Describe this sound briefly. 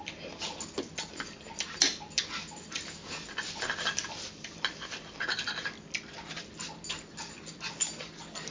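A pet dog whining, over the many short crunches and clicks of eating: celery and crackers being bitten and a fork tapping a plate.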